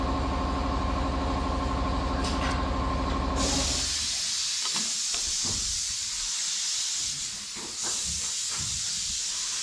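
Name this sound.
machine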